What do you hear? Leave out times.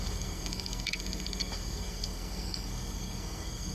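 Oracle cards being handled.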